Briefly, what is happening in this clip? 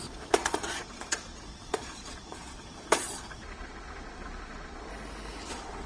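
Metal cookware being handled for a pot of rice.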